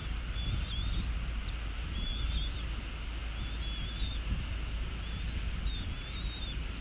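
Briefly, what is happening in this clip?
Wind buffeting the outdoor nest-cam microphone as a steady low rumble, over a steady hiss of rain.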